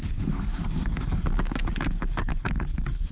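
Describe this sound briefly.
Kevlar/carbon-fibre sea kayak hull grinding and crunching on a shingle beach as the paddler gets in and pushes off.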